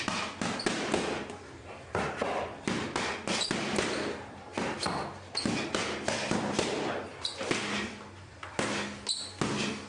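Boxing gloves striking focus mitts in fast combinations: sharp slapping smacks, mostly in quick runs of two to four punches with short pauses between.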